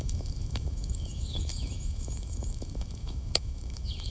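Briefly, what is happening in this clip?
Wood embers burning, crackling with scattered sharp pops over a steady low rumble. Three pops stand out.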